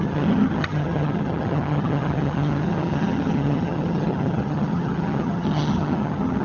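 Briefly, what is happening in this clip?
A loud, steady motor-vehicle engine rumble with a low hum that shifts in pitch, over which a metal spoon clicks a few times against a plate.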